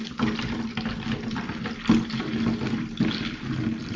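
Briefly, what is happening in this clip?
Diluted snow-foam solution pouring from a glass measuring jug through a plastic funnel into a plastic foam-lance bottle, a steady trickle of liquid that foams up in the funnel.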